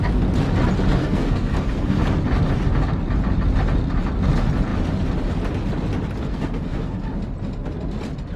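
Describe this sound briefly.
Vintage Porto-built, Brill-type streetcar running on rails, heard from inside the wooden car: steady rolling and rattling with many small clicks and a strong low rumble.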